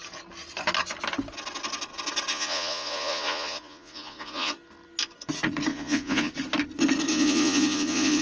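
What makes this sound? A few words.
circular saw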